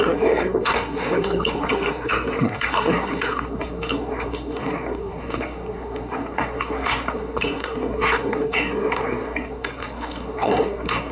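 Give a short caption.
Close-up biting and chewing of Korean fried chicken wings as the meat is pulled off the bone, with irregular sharp clicks and crunches. A faint steady hum runs underneath.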